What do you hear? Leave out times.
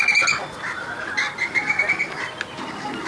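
A bird calling faintly in the background.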